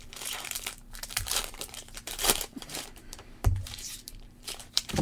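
Foil trading-card packs crinkling in the hands and being torn open, with a couple of dull knocks about three and a half and four and a half seconds in.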